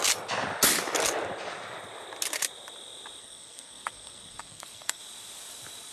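Two shotgun shots about a second apart, the first right at the start, each followed by a short echo. A few quick clicks come about two seconds in, and insects trill steadily in the background.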